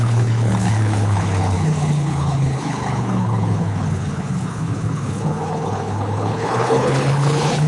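Turbocharged 5.3-litre LS V8 running on a chassis dyno. The engine note sinks over about five seconds, then climbs again from about six and a half seconds in, with a thin high whine rising alongside it near the end.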